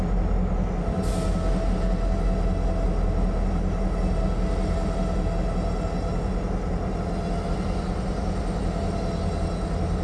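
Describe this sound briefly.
Diesel freight locomotives idling and working.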